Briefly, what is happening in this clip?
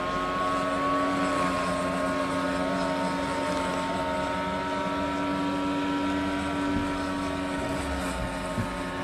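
An engine droning steadily with several steady tones.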